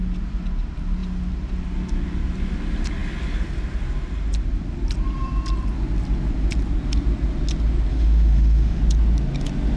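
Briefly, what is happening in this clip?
A steady low rumble throughout, with scattered light clicks and scrapes as a metal spoon scoops rice off a paper wrapping.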